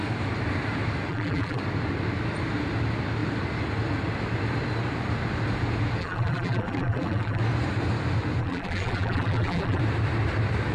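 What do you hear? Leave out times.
Double-stack container freight train rolling past: a steady rumble of wheels and cars over a strong low hum.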